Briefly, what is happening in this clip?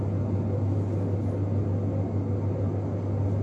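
Steady low mechanical hum with a rumbling noise underneath, unchanging throughout.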